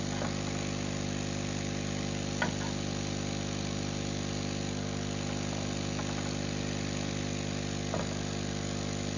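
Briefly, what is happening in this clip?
Hot-air rework gun blowing steadily, its blower fan humming, while a replacement MOSFET is reflowed onto a motherboard's VRM section. A few light clicks sound through it.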